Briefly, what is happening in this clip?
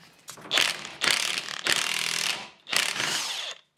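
Impact wrench hammering in about three bursts on a seized screw of an air-suspension compressor's exhaust valve, until the screw shears off.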